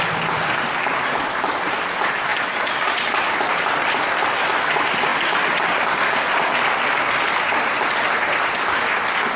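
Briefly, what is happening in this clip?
Concert audience applauding, a dense steady clapping that eases slightly over the half minute.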